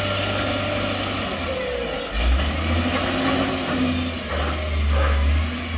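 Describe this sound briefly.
Heavy diesel engines of earth-moving machinery running, their pitch rising and falling as they rev.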